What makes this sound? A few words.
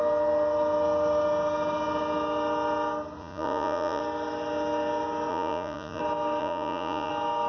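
train horn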